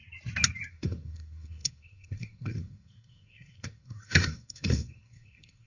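Plastic steering-column switch and its wiring connector on a VW Golf Mk5 being handled and pushed into place: a few faint, irregular clicks and rattles, the loudest about four and a half seconds in, as the parts click home.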